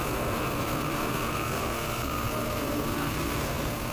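Triumph Street Scrambler's 900cc liquid-cooled parallel-twin engine running at low speed through its high twin exhaust, with steady wind and road noise over it. The engine's even note breaks up after about two and a half seconds as the throttle changes.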